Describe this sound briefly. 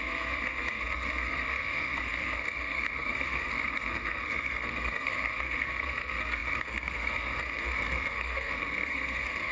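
Open-wheel dirt race car engine running hard on track, heard from a cockpit-mounted camera: a loud, steady engine drone.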